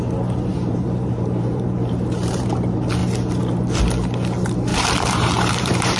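Paper sandwich wrapper crinkling as it is handled, faint at first and much louder from about four and a half seconds in, over a steady low hum.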